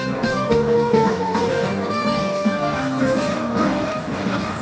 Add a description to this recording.
A walk along the Republic square. Since the revolution, people go out on evening and talk to each other’s. During this time, children play with the fountains, or play with strange blue light small boomerang. Euphoria is especially palpable. Happiness is everywhere, it's a pleasure.